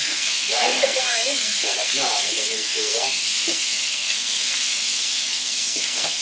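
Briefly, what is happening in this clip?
Cubed pork belly sizzling hard in a wok over a gas burner, browning in its own rendered fat while it is stirred with a spatula. The sizzle is loud and steady, with a couple of short clicks from the spatula on the pan.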